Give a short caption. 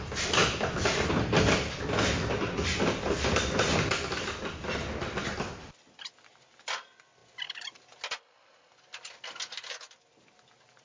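Loose metal car parts being rummaged through and lifted out of a car's trunk.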